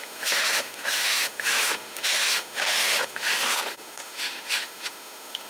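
Hands stirring and rubbing flour in a plastic bowl: a run of scraping, rustling strokes, about two a second, that stop a little after three and a half seconds in, leaving a few faint clicks.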